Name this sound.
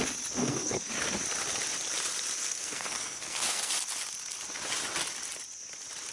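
leaf litter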